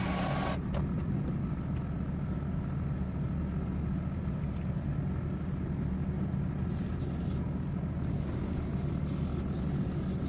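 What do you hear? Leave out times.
An airbrush hissing on and off over a steady low motor drone.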